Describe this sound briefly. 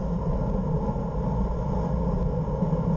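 Wind rushing over an action camera's microphone with tyre rumble on tarmac during a fast downhill road descent: a loud, steady low rumble that dips slightly a couple of times.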